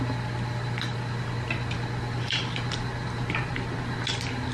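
Wet mouth clicks and smacks of someone chewing fish eaten by hand, a handful of short isolated ticks about a second apart, over a steady low hum.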